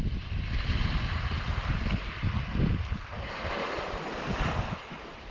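Sea water and waves washing, with wind buffeting the microphone in gusts, during kayaking on open sea. The sound cuts out for a split second at the very start.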